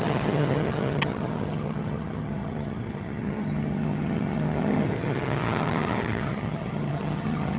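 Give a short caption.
Road traffic passing, its noise swelling and fading in several waves.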